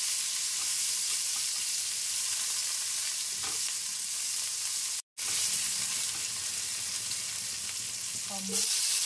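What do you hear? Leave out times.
Sliced red onion, garlic and ginger sizzling in hot oil in a wok while being stirred with a silicone spatula.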